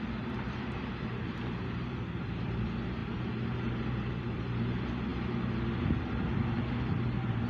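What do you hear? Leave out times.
A steady low mechanical hum, like a nearby engine running, over even outdoor background noise.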